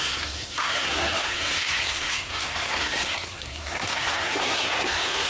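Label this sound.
water splashing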